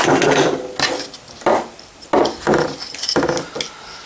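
Handling noise of a small dimmer circuit board and its black plastic housing: a run of sharp knocks and clatters, about five, with rubbing between them. The sharpest knock comes a little under two seconds in.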